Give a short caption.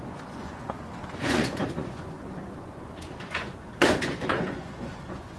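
Silicone rubber mold being peeled off a hard Hydrocal plaster casting.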